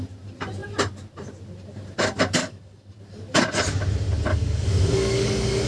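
Light clicks and taps of a baby's fingers on a plastic plate and high-chair tray, then a steady low rumble with a hum that sets in about three and a half seconds in and keeps going.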